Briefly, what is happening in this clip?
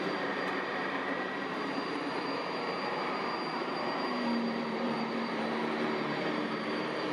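Sanitaire SC679J commercial upright vacuum running over carpet with its Vibra-Groomer II brush roll: a steady motor drone with a constant high whine and a lower hum that comes and goes.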